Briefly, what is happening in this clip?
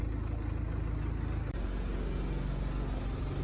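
Diesel engine of an ADL Enviro200 single-deck bus running with a steady low hum.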